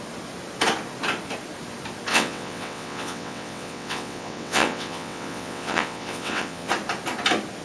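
Tape transport of a Pioneer CT-M6R six-cassette changer clicking while it winds or searches through the tape: about a dozen sharp, irregular clicks, some in quick pairs, over a steady low hiss.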